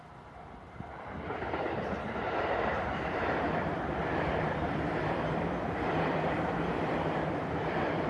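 Express train passing a level crossing at speed: a rushing wheel-and-rail noise swells about a second in and holds, with a steady low hum under it. At the start the crossing's warning bell is heard ringing in quick repeats.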